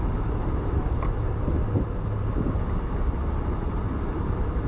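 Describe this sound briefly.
Steady low rumble of wind and road noise on a slow bicycle ride over paving.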